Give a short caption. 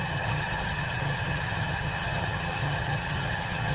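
Electric potter's wheel running with a steady hum and a thin high whine while wet clay is pulled up on the spinning wheel head.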